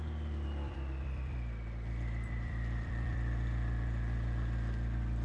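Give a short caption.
McLaren 600LT's twin-turbo 3.8-litre V8, de-catted with Fi catless downpipes, idling loudly.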